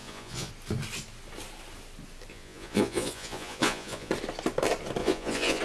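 Cardboard box of a heat embossing stamp kit being handled and opened by hand: scattered rustles and clicks, two sharper snaps about three and four seconds in, then a quick run of small crackles near the end.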